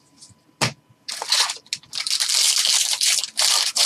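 Two short clicks as trading cards are flicked through, then a foil jumbo pack wrapper being torn open and crinkled, starting a little over a second in and getting louder.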